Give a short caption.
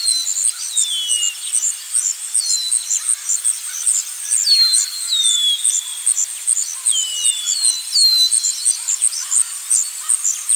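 Countryside ambience: crickets trilling steadily in a high, fast pulse.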